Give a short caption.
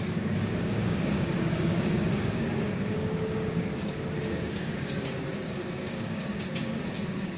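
Cabin noise of a Scania Citywide 12 LF CNG city bus on the move: a steady drone of the gas engine and road.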